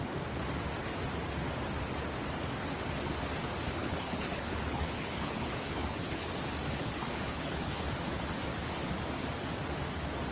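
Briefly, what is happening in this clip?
Small waterfall and cascading creek rushing over rock ledges: a steady, even wash of water.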